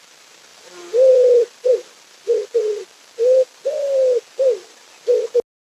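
A pigeon cooing: a run of about seven soft, low coos, the first and fifth drawn out longer than the rest. The run cuts off abruptly near the end.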